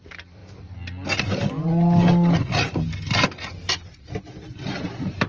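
A cow mooing twice, a long call about a second in and another starting near the end. Between the calls come short scrapes and knocks of caked feed being scraped out of a metal feeder.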